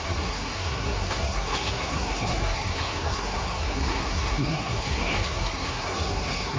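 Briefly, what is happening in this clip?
Steady, even background rumble and hiss with a faint thin whine held throughout and a few faint ticks. No single event stands out.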